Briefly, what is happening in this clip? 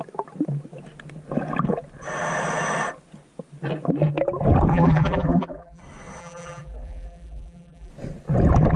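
Scuba diver breathing through a regulator underwater.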